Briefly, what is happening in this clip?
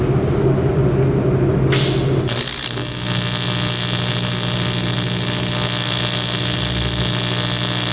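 TIG welder arc on aluminum, a tack weld.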